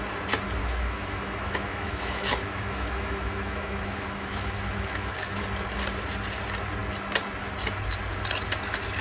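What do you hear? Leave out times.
Small scissors fussy-cutting around a printed paper image: faint, irregular snips and paper rustling over a low steady hum.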